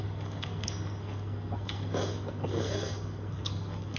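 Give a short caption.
Close-up eating sounds of crab being eaten by hand: wet lip smacks and sucking sauce off the fingers, with scattered small clicks over a steady low hum.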